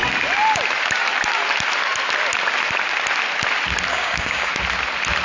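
A large concert-hall audience applauding, many hands clapping steadily.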